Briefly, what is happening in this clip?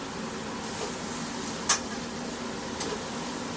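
Chicken pieces frying in chili paste in a nonstick wok.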